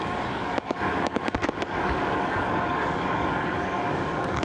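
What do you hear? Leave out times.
A fireworks display going off: shell bursts and crackling over a steady rumble.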